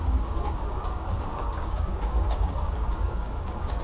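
Low rumble of movement on a clip-on microphone, with faint irregular ticks and rustles from sheets of paper being handled.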